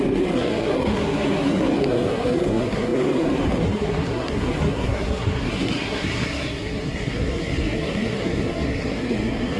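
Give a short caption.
Ocean surf breaking and washing up the sand, with wind buffeting the microphone.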